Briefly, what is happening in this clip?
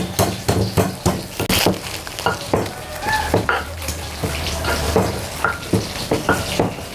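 Stone pestle pounding candlenuts and bird's-eye chilies in a stone mortar, a quick run of irregular knocks and scrapes.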